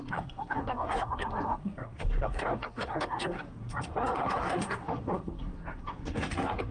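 A mixed flock of chickens clucking in short, overlapping calls as they feed, louder for a stretch about three and a half seconds in. Short sharp clicks come between the calls as they peck at greens on the dirt floor.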